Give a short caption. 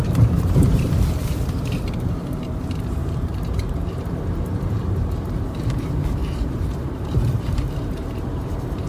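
Car cabin road noise while driving: a steady low rumble of engine and tyres.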